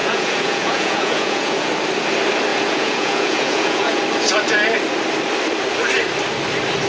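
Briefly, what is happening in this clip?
Tour boat's engine running steadily with a low rumble and a steady hum.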